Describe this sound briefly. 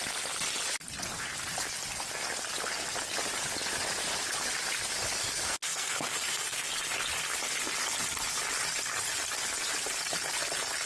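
Whole mackerel frying in hot oil.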